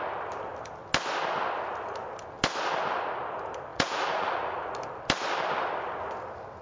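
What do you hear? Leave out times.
Beretta Model 70S .380 ACP pistol firing 100-grain full-metal-jacket rounds.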